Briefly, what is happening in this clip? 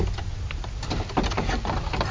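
Plastic dash trim panel knocking and clicking against the dash as it is pushed and wiggled to line up its clips, with a few separate knocks.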